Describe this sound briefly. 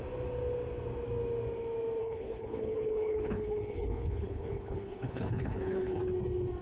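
Seibu 2000 series electric train heard from inside the car: the motor and gear whine falls steadily in pitch as the train slows, over a low rumble of wheels on rail.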